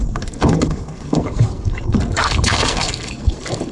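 Irregular knocks, clicks and scuffs of handling on a small fishing boat, over a steady low rumble.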